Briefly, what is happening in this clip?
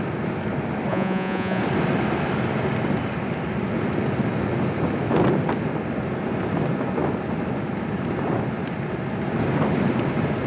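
Rain hitting a Jeep's windshield and roof, with steady road and tyre noise, heard from inside the cabin on the highway.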